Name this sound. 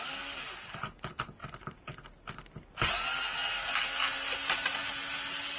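electric screwdriver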